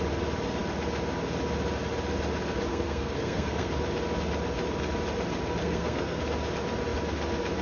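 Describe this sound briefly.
A running treadmill's motor and belt, with the electric motors of Lego Technic cars whirring on the belt: a loud, steady mechanical hum.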